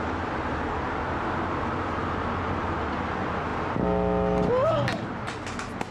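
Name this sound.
traffic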